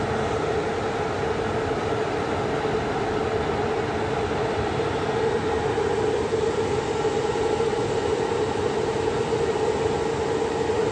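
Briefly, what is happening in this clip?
Softronic Phoenix electric locomotive standing at the platform with its pantograph up, its on-board machinery running: a loud, steady hum with one strong tone over a mechanical rumble.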